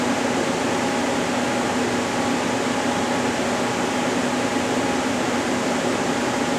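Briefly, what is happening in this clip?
A powered-up 1997 Bridgeport PowerPath 15 CNC lathe humming steadily, with a few steady tones in the hum, while its control boots and runs its self test.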